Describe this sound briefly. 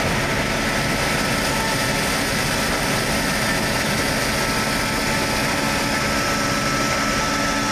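Circular-blade log sawmill running steadily.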